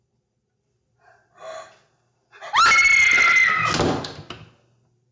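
A woman's short gasping breaths, then a loud scream a little under three seconds in that leaps up in pitch at the onset and holds for about a second and a half before breaking off.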